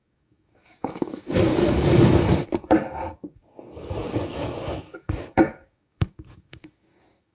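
Rustling and handling noise close to a phone's microphone in two stretches, with a sharp click about two and a half seconds in and several short clicks a little later, then quiet.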